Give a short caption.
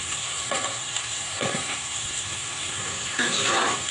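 Shredded young jackfruit and spice paste sizzling in oil in a wok, with a steady hiss, while a metal spatula scrapes and turns it with irregular knocks against the pan.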